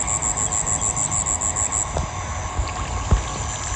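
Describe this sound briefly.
Insects trilling, a high, rapidly pulsing trill that breaks off and starts again a couple of times, over faint steady outdoor background.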